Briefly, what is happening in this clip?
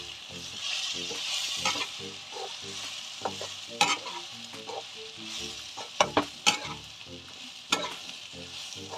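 Semolina (upma rava) being roasted and stirred in a kadai over an onion-and-tomato tempering. A steady sizzle runs throughout, with the spatula scraping and knocking against the pan at irregular intervals.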